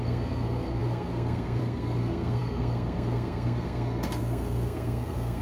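Steady low hum of the rolled ice cream machine's cold plate refrigeration unit, pulsing regularly, with a faint click about three and a half seconds in.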